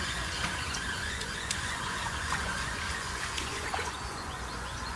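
A spinning reel winding in a feeder rig, heard only as a few faint clicks over a quiet steady background hiss.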